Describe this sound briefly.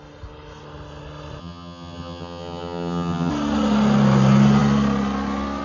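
The DA-100 twin-cylinder two-stroke gasoline engine of a large-scale RC Cessna running in flight.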